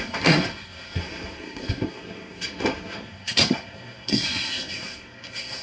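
Wardrobe door in an RV bedroom being swung shut with a sharp clack about half a second in, followed by a string of lighter knocks and clicks, another sharp clack a little past the middle, and a short rustle.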